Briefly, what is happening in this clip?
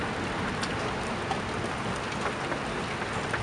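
Steady rain falling, with individual drops striking close by every so often.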